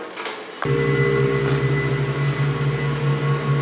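A steady electrical hum made of several fixed tones starts suddenly about half a second in and holds evenly.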